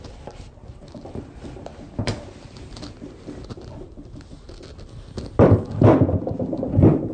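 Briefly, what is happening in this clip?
Handling noises: light clicks and rustling.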